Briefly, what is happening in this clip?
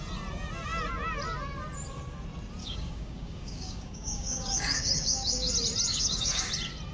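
Birds chirping and calling.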